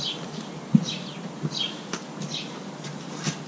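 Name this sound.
bird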